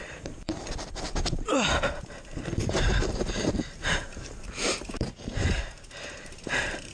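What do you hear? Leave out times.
A mountain biker panting hard while riding a rough, rocky downhill trail, with sharp clatters and knocks from the bike over rocks and roots.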